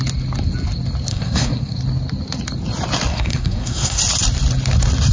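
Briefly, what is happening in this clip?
Small wood campfire of dry grass, twigs and dead cedar branches crackling with scattered sharp pops, with some rustling as dry sticks are handled.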